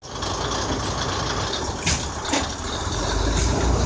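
Kominato Railway KiHa 200 diesel railcar pulling away, its diesel engine running with a low rumble that grows louder about three and a half seconds in. Two sharp clicks come about two seconds in, half a second apart.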